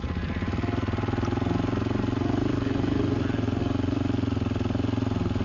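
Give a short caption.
Dirt bike engine running as the bike rides down a rocky trail, heard from a handlebar-mounted camera.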